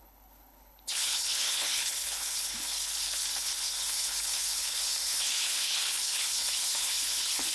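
Hot oil sizzling in a frying pan as a ball of raw beef mince is set in, starting suddenly about a second in. It flares again about five and a half seconds in as a second ball of mince goes in, then sizzles steadily.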